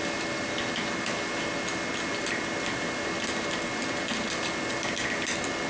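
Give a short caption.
Small, sharp clicks and ticks of a steel lock pick and tension wrench working the pin tumblers inside a brass Thirard Surveyor five-pin euro cylinder, coming irregularly.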